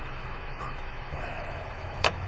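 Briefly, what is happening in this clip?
Clicks from a hand wire stripper-crimper being worked on electrical wire.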